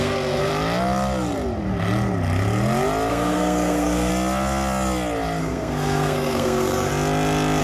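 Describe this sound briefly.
NASCAR Cup stock car's V8 engine revving hard during a burnout, its pitch swinging up and down over and over, with the rear tyres spinning and smoking.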